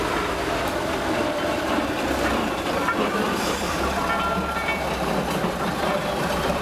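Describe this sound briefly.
Diesel switcher locomotive engine running at idle, a continuous low rumble.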